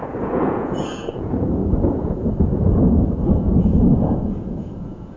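Thunder rumbling after a close crack: a long low roll that swells through the middle and fades away near the end.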